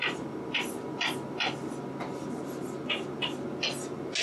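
Chalk tapping and scratching on a chalkboard as someone writes: a string of short, sharp clicks at an uneven pace, about two a second.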